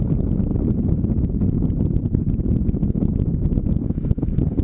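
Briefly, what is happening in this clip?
Motorcycle riding steadily along a gravel road: a continuous low rumble of wind buffeting the microphone mixed with engine and tyre noise, with no change in pace.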